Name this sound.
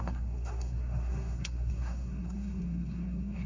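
engine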